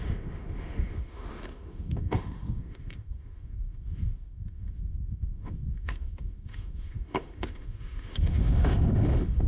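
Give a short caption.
Water sloshing and splashing against a plastic kayak's hull as a queenfish is held in the water on lip grips to be revived. Scattered clicks and knocks of handling come first.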